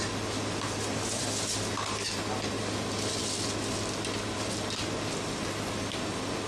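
Kitchen utensils clinking and tapping against pans and a cutting board: scattered light clicks over a steady low hum.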